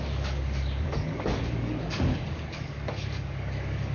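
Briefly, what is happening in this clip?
A vehicle engine running with a steady low hum.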